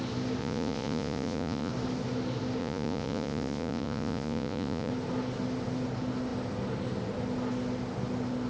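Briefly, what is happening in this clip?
A steady low drone of several held tones over a noisy hiss, unchanged throughout.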